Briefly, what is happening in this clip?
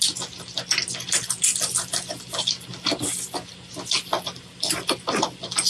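Wet, sticky squelching and clicking as plastic-gloved hands pull apart sauce-coated octopus and seafood.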